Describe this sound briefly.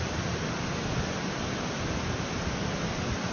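Steady rush of water pouring through a dam's spillway gates into the river below.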